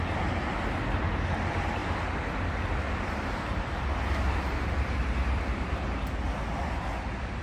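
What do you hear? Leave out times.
Historic 1913 MAN tramcar rolling slowly over new track.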